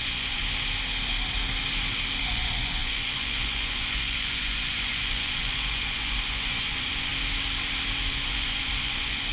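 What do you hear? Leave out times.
Single-cylinder dual sport motorcycle running at a steady cruise, with heavy wind rush on the microphone over the engine.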